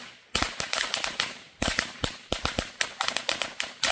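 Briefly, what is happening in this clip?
A 400-count strip of Vixen firecrackers going off in a long, rapid, unbroken string of sharp cracks.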